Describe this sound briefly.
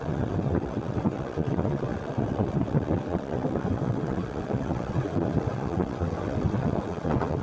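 Passenger train running at speed, heard at an open carriage window: a steady rumble of wheels on the rails mixed with rushing air.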